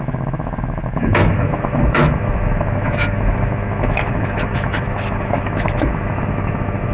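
Two sharp knocks about a second apart, then scattered light ticks and clicks over a low steady hum, from handling and cooking at a stovetop pot.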